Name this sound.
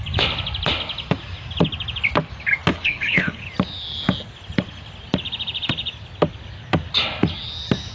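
hammer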